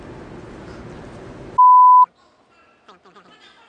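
A steady background hiss that cuts off just under two seconds in, replaced by a single loud, steady, mid-pitched beep about half a second long, the kind of tone an editor lays over a cut. After it the background is much quieter, with faint distant voices.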